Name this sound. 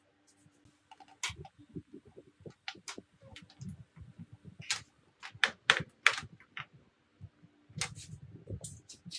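hand tools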